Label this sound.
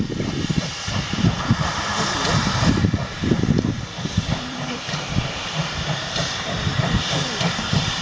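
steam locomotive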